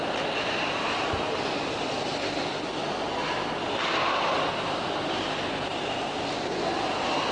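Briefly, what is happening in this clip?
Steady noisy ambience of a large hall, heard through an old camcorder's microphone, with indistinct voices and a few short louder bursts.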